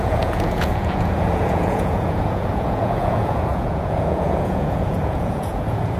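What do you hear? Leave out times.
Steady low rumble of vehicle engines and road traffic, with a few light clicks and taps.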